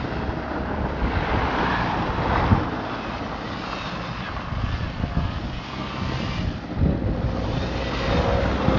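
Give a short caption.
Wind buffeting the microphone of a camera riding along on a moving bicycle, with rough road and rattle noise.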